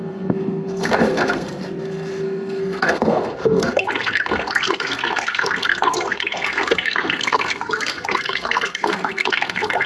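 Water draining from an old radiator's valve connection and splashing into a bucket. The trickle starts about half a second in and becomes a heavier, continuous splashing from about three and a half seconds in.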